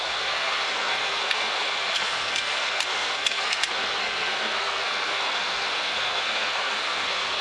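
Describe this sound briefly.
Boeing 737-800 cockpit background noise in descent: a steady rushing hiss of airflow.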